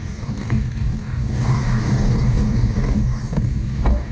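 Wind buffeting the microphone of a cyclocross bike being ridden at race pace, a steady low rumble, with a few sharp knocks from the bike late on.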